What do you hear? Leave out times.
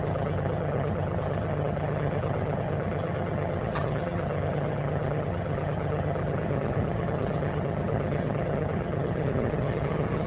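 John Deere 2038R compact tractor's diesel engine idling steadily as it warms up after a start.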